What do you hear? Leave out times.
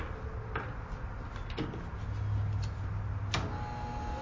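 Corded angle grinder spinning down after being switched off.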